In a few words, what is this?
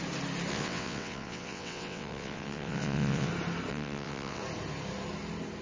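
vehicle engine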